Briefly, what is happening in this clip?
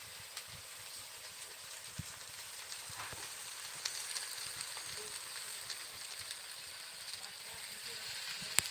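Flat beans and potato pieces sizzling in oil in an aluminium wok over a wood fire.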